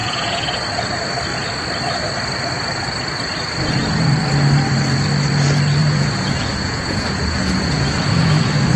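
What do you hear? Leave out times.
Insect and frog chorus.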